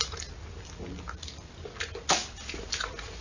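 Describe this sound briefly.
Rice noodles slurped and chewed close to the microphone, in many short wet bursts with a few longer slurps, and occasional clinks of chopsticks against the metal bowl.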